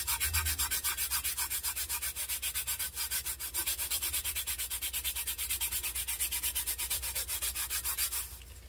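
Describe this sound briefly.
Gloved hand rubbing glitter over a tacky tack-it-coated tumbler, working it in and burnishing off the excess: rapid back-and-forth rubbing strokes in long spells with short pauses, and a couple of light taps.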